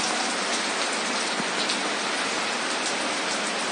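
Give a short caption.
Steady rain falling on a flooded paved yard and its puddles: an even hiss with scattered sharp ticks of single drops.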